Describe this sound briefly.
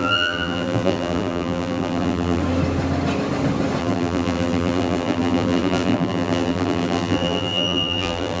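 Large tracked demolition excavator running under load while tearing up old tram track and asphalt.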